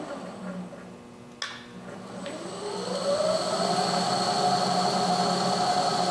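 Machine spindle motor driving a tap into a 3/8-24 set-screw hole in a steel bar: it winds down to a stop, a single click about one and a half seconds in, then spins back up over a couple of seconds and runs steadily, the spindle reversing to back the tap out of the hole.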